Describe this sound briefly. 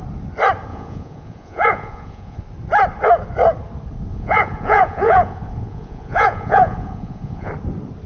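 Dogs barking repeatedly.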